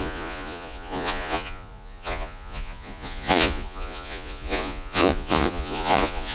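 Cardboard box and packaging being handled and torn open, with crinkling and a few sharp knocks, the loudest about halfway through.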